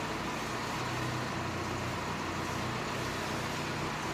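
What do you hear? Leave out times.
1949 Willys wagon's engine idling, revved up and back down several times.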